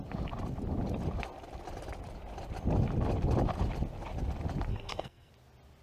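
Bicycle riding over a gravel track: rumble of tyres on loose stone with clicks and rattles, loudest near the end of the ride. It cuts off suddenly about four and a half seconds in, leaving only a faint low hum.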